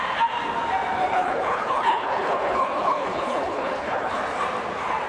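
A dog whining and yelping in long, high, drawn-out cries over the background noise of a busy hall.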